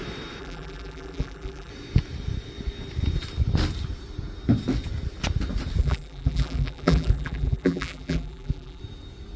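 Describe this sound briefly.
Laser cutter's exhaust blower running with a steady low hum.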